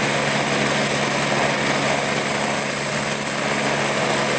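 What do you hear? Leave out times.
Eurocopter EC145 (Airbus H145) helicopter running on the ground with its rotors turning: an even turbine and rotor noise with a steady high-pitched whine over it, holding at one level throughout.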